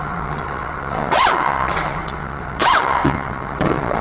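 Three sharp metallic clanks, each followed by a brief ring, as a truck's brake caliper and its bracket are knocked about and set down on the workbench, over a steady low hum.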